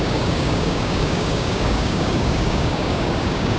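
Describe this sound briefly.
Waterfall pouring a few metres away, a steady, even rushing of falling water, heard from beside the falling curtain under a rock overhang.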